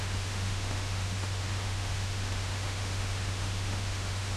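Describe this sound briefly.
Steady hiss and low hum of an old film soundtrack.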